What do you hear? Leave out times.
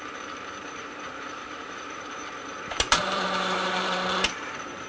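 Metal lathe running, taking repeated screw-cutting passes on a multi-start thread in a brass workpiece.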